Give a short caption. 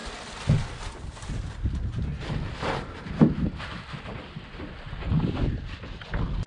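Irregular steps on gravel, with a few louder knocks scattered through.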